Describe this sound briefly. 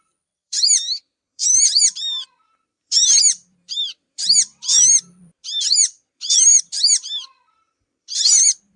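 Olive-backed sunbird (sogon) calls.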